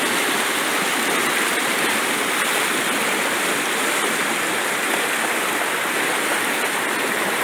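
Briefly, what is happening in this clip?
Munzur River mountain water rushing steadily over rocks and through rapids.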